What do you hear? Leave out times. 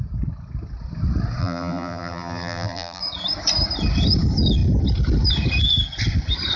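Mitsubishi Montero (Pajero) 4x4's engine revving under load, its note rising and falling as it crawls through a muddy stream crossing, with the tyres churning through mud and water.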